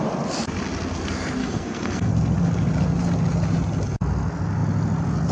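Steady wind and road noise from riding a bicycle along a paved street, with a low steady hum through the middle. Just before the end comes a short, louder sound whose pitch rises and then falls sharply.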